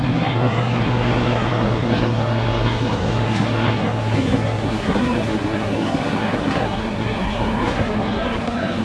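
Racing jet ski engine running at speed as the ski rounds a buoy, mixed with wind buffeting the microphone. A low steady hum fades out about halfway through.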